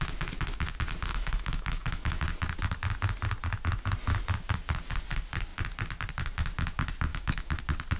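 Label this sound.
tapping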